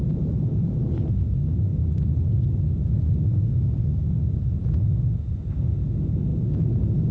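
Atlas V rocket's RD-180 first-stage engine at full thrust, climbing just after liftoff: a steady low rumble.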